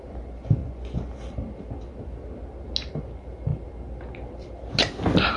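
Soft taps and rustling as a cat paws at and bites a wad of fluffy fake cobweb on a concrete floor, with a louder scuffle about four and a half seconds in.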